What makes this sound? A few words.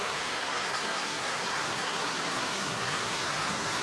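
ocean waves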